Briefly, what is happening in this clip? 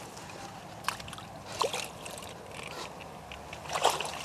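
Water hyacinth leaves rustling and shallow water sloshing as someone wades and pushes among the plants, with a scatter of short splashes and crackles.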